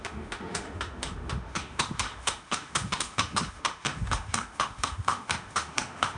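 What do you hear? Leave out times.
Hoofbeats of a Colombian criollo stallion trotting on stone paving.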